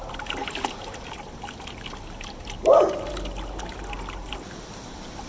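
Thin stream of well water from a pump's discharge hose pouring and trickling into a plastic 5-gallon bucket. A brief louder sound comes about halfway through.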